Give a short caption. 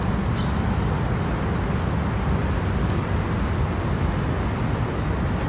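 Insects calling.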